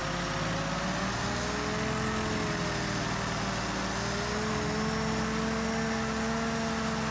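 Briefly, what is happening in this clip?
Carlton SP6016TRX stump grinder running hard and grinding a stump, its engine note over a steady rush of cutting noise.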